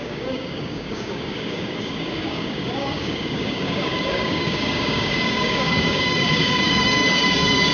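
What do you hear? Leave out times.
ÖBB Cityjet electric multiple unit (Siemens Desiro ML) pulling into an underground station, growing steadily louder as it approaches.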